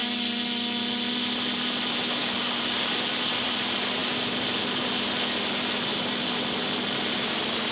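DJI F450 quadcopter's brushless motors and propellers running steadily, heard very close from a phone carried on the airframe: a loud buzzing hum with a higher whine above it over the hiss of the prop wash.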